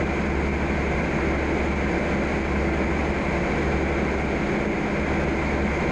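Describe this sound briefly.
Interior noise of a Mercedes-Benz Conecto G articulated city bus on the move: a steady low engine drone with road and cabin rattle noise.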